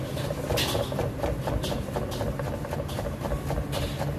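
A kitchen knife slicing a tomato on a wooden chopping board: a quick, irregular series of knocks as the blade meets the wood, over a steady low mechanical hum.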